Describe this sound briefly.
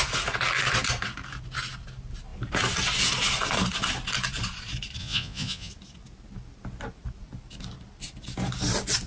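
Thin two-colour origami paper rustling and crinkling as hands fold it, with sharp crackles as creases are pressed flat.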